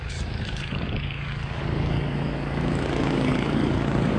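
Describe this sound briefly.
Street traffic.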